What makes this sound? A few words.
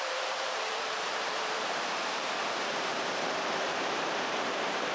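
river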